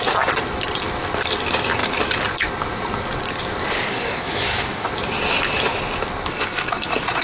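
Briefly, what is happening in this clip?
Close, wet chewing and mouth sounds of someone eating soft boiled beef dipped in sauce, with a few sharp light clicks of bowls and dishes.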